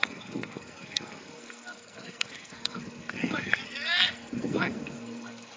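Cricket players' voices calling out on an open field, a few short shouts among scattered sharp clicks, with a faint steady high whine throughout.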